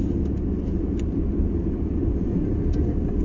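Steady low rumble of a car driving on a paved road, heard from inside the cabin, with a couple of faint ticks.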